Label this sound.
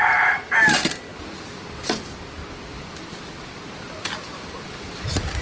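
rooster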